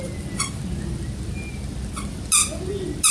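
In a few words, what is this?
squeaky toy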